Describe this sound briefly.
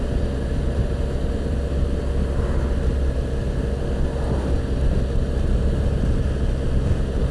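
Wind noise rumbling on the microphone over the steady running of a 2015 Can-Am Spyder RT's three-cylinder engine as the trike cruises at a constant speed.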